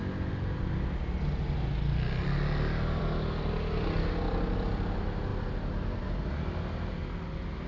普義里, Zhongli Dist., Taoyuan City - Small railway crossroads
Small railway crossroads, traffic sound, The train runs through
Zhongli District, Taoyuan City, Taiwan, 20 August 2017